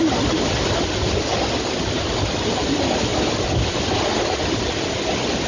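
Storm wind gusting through coconut palms and trees: a steady rushing of wind in the fronds and leaves.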